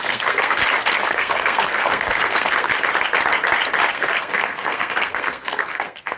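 Applause, many hands clapping, starting suddenly just after the start and dying away near the end.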